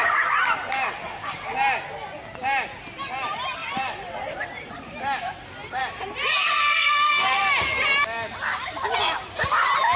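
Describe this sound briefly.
Children's voices shouting and calling out.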